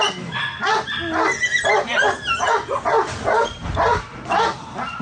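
A puppy barking repeatedly in high yips, about two barks a second, excited during bite-tug play; the barking stops near the end.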